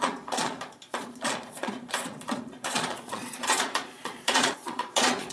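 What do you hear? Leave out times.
Ratcheting socket wrench turning a bolt on a furnace blower motor mount.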